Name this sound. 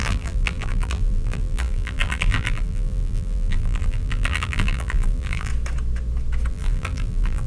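keyboard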